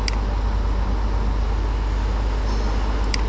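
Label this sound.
mouse click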